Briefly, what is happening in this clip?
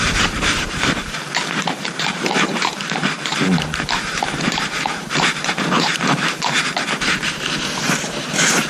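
A horse walking under saddle, its hooves clopping irregularly on the road over a steady breathy hiss.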